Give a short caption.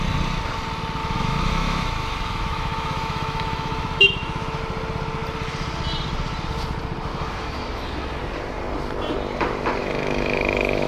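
A motorcycle engine running at low road speed with wind and road noise.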